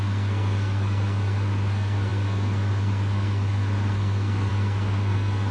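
Steady low hum with faint hiss: the background tone of a workshop, unchanging throughout.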